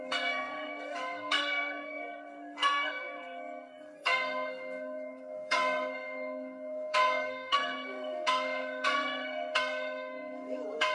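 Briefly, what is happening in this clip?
Church tower bells rung by ringers pulling their ropes, heard from the ringing chamber below.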